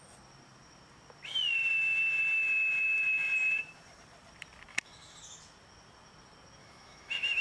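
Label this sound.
whistle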